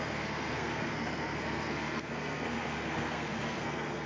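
Steady drone of running drilling-rig machinery: a low hum under a wide, even hiss that holds throughout.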